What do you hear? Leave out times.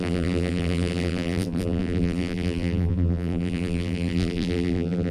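Steady low rumble of wind buffeting the microphone, with the sea washing at the shore.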